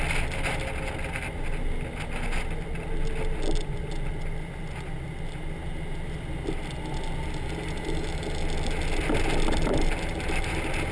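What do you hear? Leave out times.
Wind rushing over the microphone and a steady low road rumble of a motorcycle trailer at city road speed, with the Honda Gold Wing's engine hum faint underneath.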